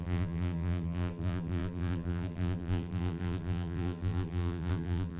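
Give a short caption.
A C6 Corvette's V8 idles and rumbles through its exhaust as the car rolls past at walking pace. The low, rapidly pulsing exhaust note stays steady and loud.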